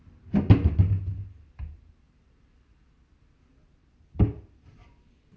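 Wooden kitchen wall-cupboard door pulled open with a clatter of several knocks, then swung shut with a single sharp knock about four seconds in.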